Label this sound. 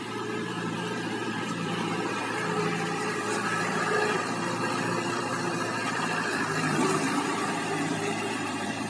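tractor engine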